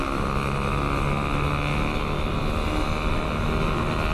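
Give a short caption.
Motorcycle engine running under way as the bike gains speed, with steady wind rumble on the mic.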